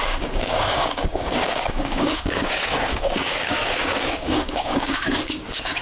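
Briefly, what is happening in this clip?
Freezer frost and ice being scraped and bitten close to the microphone: a dense, unbroken run of crunching and crackling with many small sharp clicks.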